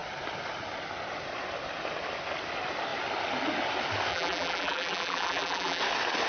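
Steady rush of running water that grows steadily louder.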